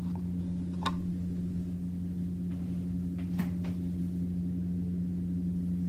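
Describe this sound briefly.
Steady low electrical hum with a few light taps and clicks.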